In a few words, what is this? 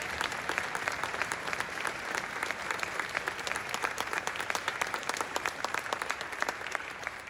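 applause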